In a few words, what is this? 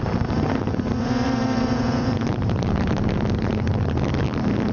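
drone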